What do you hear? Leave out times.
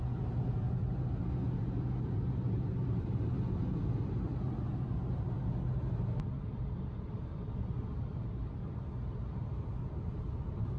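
Steady in-cabin drone of a Chevrolet Spark's 1.4-litre four-cylinder engine with tyre and wind noise at highway speed.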